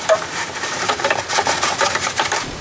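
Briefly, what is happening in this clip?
Dry Afrik palm-fibre stuffing crackling and rustling as hands tease it apart and spread it over a chair seat, in many fine, irregular crackles.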